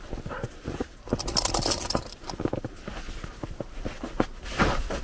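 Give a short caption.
Footsteps in snow, an uneven run of soft steps.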